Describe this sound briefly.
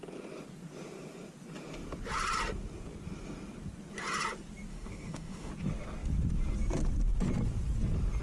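Water sloshing and lapping against a fishing kayak's hull.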